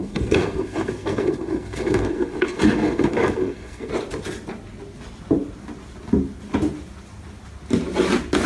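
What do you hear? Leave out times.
Plastic jug with a handle knocking, scraping and crinkling as a puppy carries it in its mouth and bumps it along the floor and against furniture. The sounds come in irregular bouts.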